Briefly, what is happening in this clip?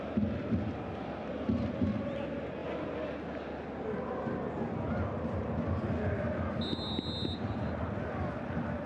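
Stadium crowd noise: a steady low hum of many fans in the stands.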